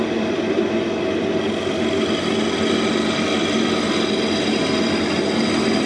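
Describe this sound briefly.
A few faint clicks of a chuck key tightening a wood blank in a lathe chuck.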